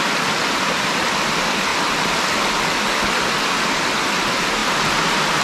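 Steady rushing of shallow water running in wide, low cascades over flat bedrock: a broad, gently sloping waterfall.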